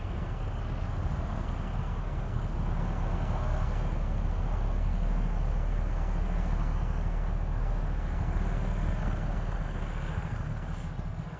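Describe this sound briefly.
Steady rumble of dense, slow road traffic (motorbikes, cars and heavier vehicles) heard from a motorcycle moving through it.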